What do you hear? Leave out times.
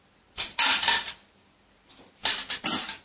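Kitten batting at a plastic-bag toy hanging on a string.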